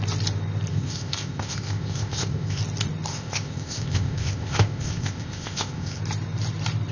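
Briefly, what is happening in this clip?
Hand squeezing and mashing silken tofu in a metal bowl.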